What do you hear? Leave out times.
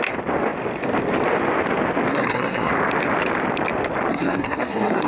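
Cyclocross bike ridden hard over rough ground, with wind rushing over the microphone and the tyres rolling, and many sharp clicks and rattles scattered throughout.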